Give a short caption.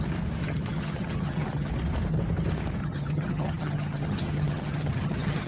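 Car driving on a rough mountain road: steady engine hum with road and tyre noise.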